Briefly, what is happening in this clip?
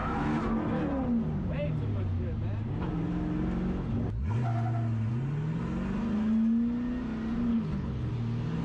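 V8-swapped BMW E30 drifting on track, heard from inside the cabin.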